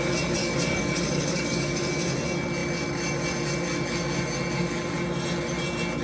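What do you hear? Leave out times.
A high-speed rotary grinder running steadily as it cuts and reshapes the ports of a Stihl 461 chainsaw cylinder, a continuous whine with small dips and swells as the bit works the metal.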